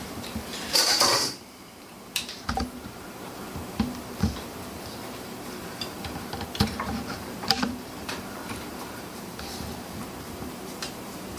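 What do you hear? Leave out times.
Metal clinks, clicks and knocks as the steel vise of a metal-cutting chop saw is worked on with a hand tool.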